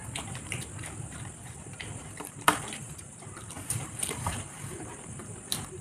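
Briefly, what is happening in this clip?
Close-up eating sounds from two people eating by hand: wet chewing and mouth smacks with fingers scraping and tapping steel plates, many small irregular clicks. A faint steady high-pitched tone runs underneath.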